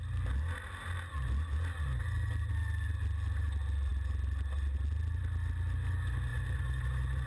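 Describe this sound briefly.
ATV engine running loud under throttle while the quad is ridden along a rough, muddy trail. The pitch shifts as the throttle changes.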